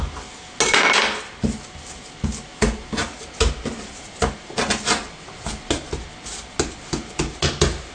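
Hands working a ball of yeast dough on a wooden tabletop, cutting it in two with a knife and then rounding the halves. Irregular soft knocks and taps of the dough and hands against the wood, about one or two a second, the loudest cluster about a second in.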